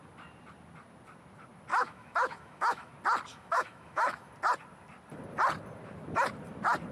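A black German Shepherd barking repeatedly, about two barks a second, ten barks in all with a short pause partway through.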